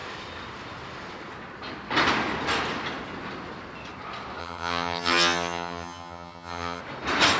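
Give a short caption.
Tank cars of a slow-moving freight train banging and thudding as coupler slack runs in and out, a string of sharp metallic impacts at uneven gaps.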